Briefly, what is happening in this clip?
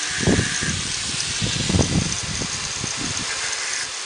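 Angle grinder running, its thin disc grinding the cutters of a dull Stihl chainsaw chain to sharpen them: a steady high-pitched grinding hiss with brief shifts in tone as the disc moves along the teeth.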